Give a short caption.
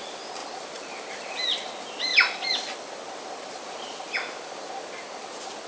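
Wild birds at a forest feeding table giving short, sharp calls, singly and in quick pairs.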